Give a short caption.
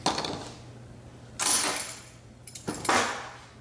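A series of short scraping and clattering noises, about ten in all, from trimming the rubber mat on a steel cart top with a razor knife drawn along a metal straight edge. A steady low hum runs beneath.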